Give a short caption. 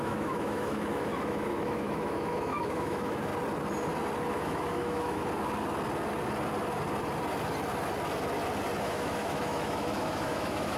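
Miniature park railway running along its track, heard from aboard: a steady, even rolling rumble with a faint steady hum.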